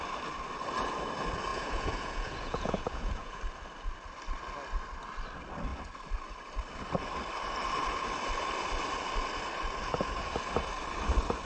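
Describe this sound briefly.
Sea water washing and gurgling at the shore, with a few short sharp knocks.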